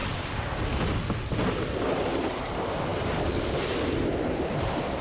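Whitewater rushing and spraying around a surf kayak's hull as it rides a breaking wave, with heavy wind buffeting on the microphone. The noise is loud and steady throughout.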